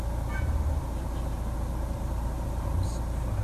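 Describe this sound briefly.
Steady low rumble inside the cabin of a Nissan Qashqai J11, with a few faint ticks from fingers tapping the infotainment touchscreen and buttons.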